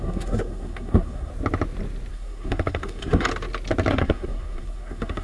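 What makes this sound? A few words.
gunfire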